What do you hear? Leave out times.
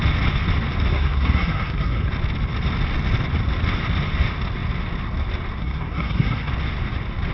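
Steady wind rush and low rumble from a land sailer moving across a dry lake bed, buffeting the action camera's microphone.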